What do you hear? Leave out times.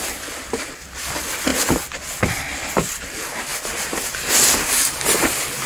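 Footsteps on steps.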